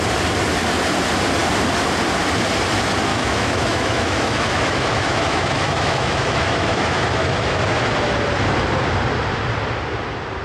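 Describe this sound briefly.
Boeing 787-8's Rolls-Royce turbofans whining louder as the jet comes in on final approach.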